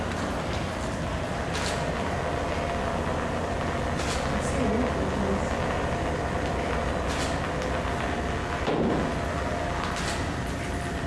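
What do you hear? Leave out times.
Homemade motorized art-making machine running with a steady hum and a faint whine.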